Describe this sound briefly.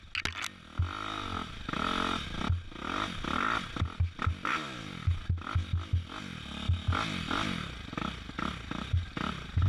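Dirt bike engine revving up and down again and again while the bike is ridden over rough dirt, with frequent sharp knocks and clatter from the bike jolting over the ground.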